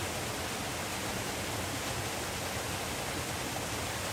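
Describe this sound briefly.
Small waterfall pouring over mossy rocks into a pool: a steady, continuous rush of falling water.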